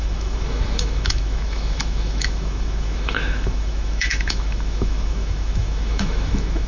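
Small, sharp, irregular clicks and ticks of metal vape tank parts being handled and the top cap screwed onto a Geek Vape Aegis tank, the loudest a quick pair about halfway through.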